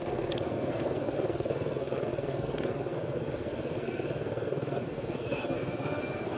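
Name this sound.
motorcycle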